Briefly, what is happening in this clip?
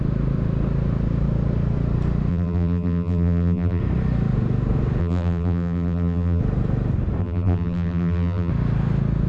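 Bajaj Dominar 400's 373 cc single-cylinder engine and exhaust running steadily while the bike cruises at low speed, around 34 km/h.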